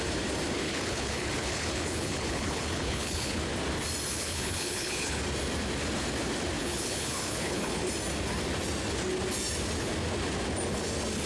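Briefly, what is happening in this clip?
Freight train of covered hoppers and tank cars rolling past: a steady rumble and clatter of steel wheels on the rails.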